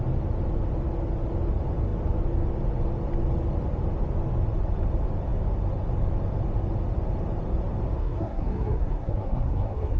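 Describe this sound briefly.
Steady road and engine noise inside the cab of a Toyota Tacoma pickup cruising on the highway, a low even rumble with no sudden changes.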